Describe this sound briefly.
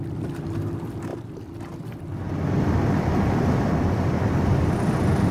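A small boat's motor running steadily with a low hum.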